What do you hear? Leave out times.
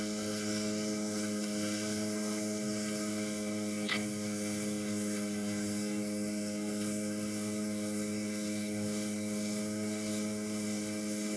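Small four-stroke 139F petrol engine of a portable power sprayer running steadily at high speed and driving the spray pump.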